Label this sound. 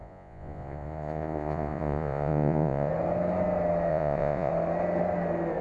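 car engine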